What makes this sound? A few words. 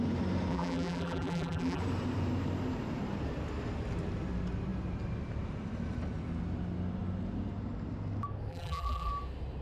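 tow truck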